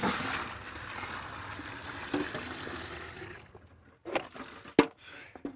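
Well water poured from a metal bucket into a plastic bucket, a steady splashing pour lasting about three and a half seconds. It is followed by a few knocks and one sharp thump as the buckets are handled and the plastic bucket tips over.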